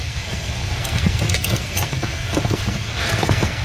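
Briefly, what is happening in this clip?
Scattered small clicks and knocks of hands handling and positioning a work light, over a steady low hum.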